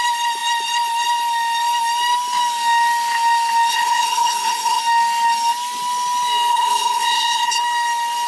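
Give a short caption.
Corded random orbital sander running steadily as it sands a glued-up wooden vanity top, a loud constant high whine from the motor and spinning pad.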